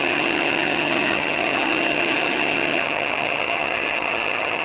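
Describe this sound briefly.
Quad bike (ATV) engine running under way on a dirt track, heard from on board.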